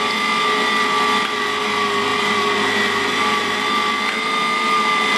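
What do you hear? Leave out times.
Electric meat grinder's motor running with a steady whine while pushing cubed pork through the coarse grinding plate.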